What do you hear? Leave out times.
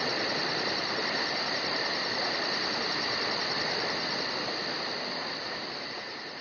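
Evening insect chorus of crickets.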